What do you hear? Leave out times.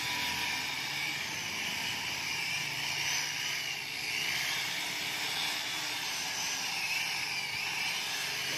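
Electric rotary car polisher running with its buffing pad on the paintwork, a steady motor whine over a rushing noise.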